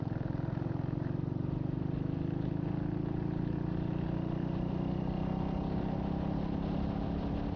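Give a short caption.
Motorcycle engine accelerating.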